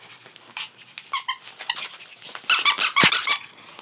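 Squeaky dog toy being chewed by a Chihuahua puppy: a couple of faint squeaks, then a quick run of about seven loud, sharp squeaks in the second half.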